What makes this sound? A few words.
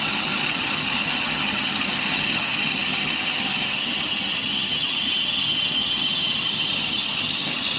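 helicopter engine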